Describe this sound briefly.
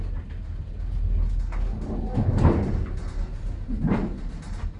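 Low steady rumble of a passenger train carriage rolling slowly into a station, with several heavy knocks and clunks at irregular intervals.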